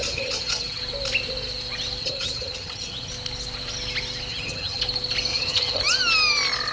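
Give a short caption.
Film soundtrack ambience: a steady high-pitched chirring drone and scattered light clicks.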